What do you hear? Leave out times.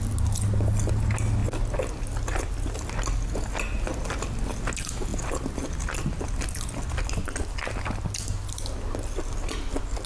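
Close-miked chewing and biting of lo mein noodles and fried chicken, with many short crunchy clicks.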